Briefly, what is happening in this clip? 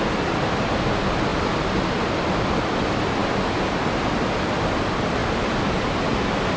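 Waterfall rushing as a steady noise.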